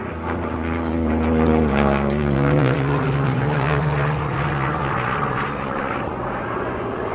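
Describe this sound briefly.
Piston-engined propeller aircraft flying past.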